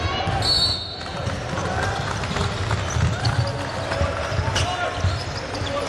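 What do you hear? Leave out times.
Live basketball play in a large hall: the ball bouncing on the hardwood floor, and players and spectators calling out.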